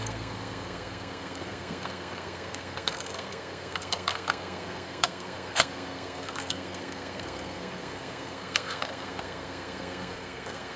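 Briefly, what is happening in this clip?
Camping gear handled on and around a wooden table: scattered clicks, clinks and knocks as a tripod light stand, a cooler and glass bottles are set up and moved about.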